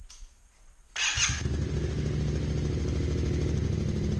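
Yamaha MT-07's parallel-twin engine through a Mivv Delta Race slip-on exhaust with the dB killer removed: the starter cranks briefly about a second in, the engine catches and settles into a loud, steady, pulsing idle.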